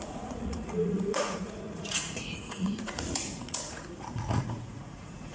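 Handling of a plastic desk phone: a scattering of light plastic clicks and knocks, the sharpest about one and a half seconds in, as its battery is pressed into the back compartment and the phone is turned over.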